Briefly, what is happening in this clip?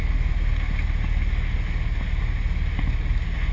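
A 1929 Ford Model A coupe's four-cylinder engine with twin Stromberg carburettors runs steadily under way, heard from inside the cabin along with road and wind noise.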